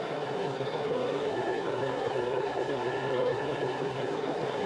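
Steady machine hum with a fan-like hiss and a faint whine in it, unchanging throughout.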